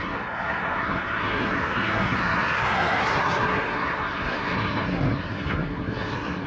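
Wind rushing across the microphone, rising to a louder rush about two and a half seconds in and easing off again.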